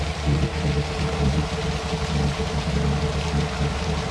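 Small waterfalls pouring and splashing into a pond, heard as an even rushing hiss over a steady low rumble and hum.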